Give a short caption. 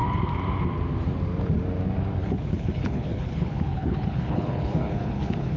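Drift cars running, engines revving up and down, with tyre squeal.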